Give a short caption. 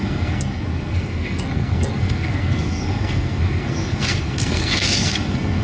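Transom wheels on an inflatable boat being folded by hand.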